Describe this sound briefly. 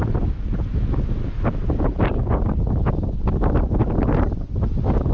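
Strong, gusting wind buffeting the camera's microphone: a constant low rumble broken by rapid flutters and thumps.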